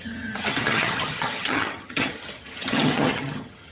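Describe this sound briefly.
Small cosmetic bottles, tubes and boxes being handled and set down on a wardrobe shelf and in a pull-out tray, with several sharp clacks among the rustling.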